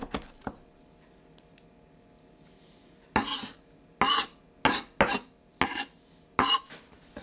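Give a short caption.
Chef's knife rapidly chopping garlic on a wooden chopping board, a fast run of blade strokes.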